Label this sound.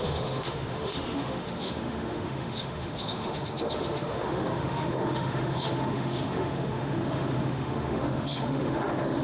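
songbird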